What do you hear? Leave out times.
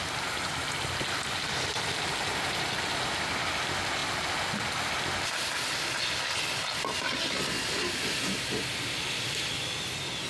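Hot oil in a pan crackling lightly.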